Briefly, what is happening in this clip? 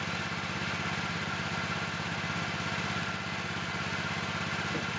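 Small engine of a compact mini loader idling steadily.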